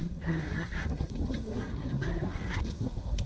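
Boots squelching and sucking in thick, wet flood mud with each step, over a low wind rumble on the microphone.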